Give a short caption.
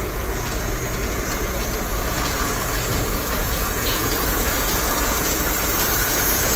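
Märklin Z-scale BR 212 diesel locomotive model running with a train of freight cars: a faint, steady whir and rattle of its small motor and wheels on the track.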